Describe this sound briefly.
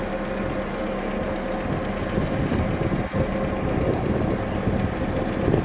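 Boat engine running steadily: a low rumbling drone with a constant hum.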